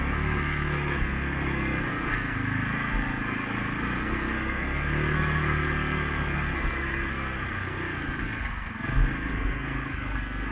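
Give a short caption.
CFMOTO CForce 500S ATV's single-cylinder engine running while riding, its pitch rising and falling with the throttle.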